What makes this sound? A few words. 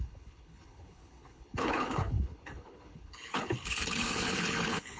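electric drill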